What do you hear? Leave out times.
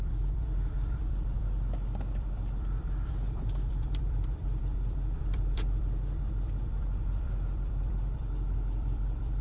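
Truck engine heard from inside the cab.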